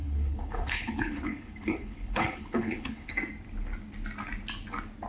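Close-miked eating sounds: a person swallowing chocolate milk and chewing moist marble cake, heard as faint, irregular wet clicks and smacks of the mouth. One sharper knock comes about two and a half seconds in.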